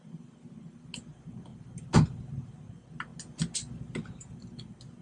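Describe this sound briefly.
Sparse small clicks and scratches of a thin hand tool picking at very hard glue on a MacBook Pro logic board.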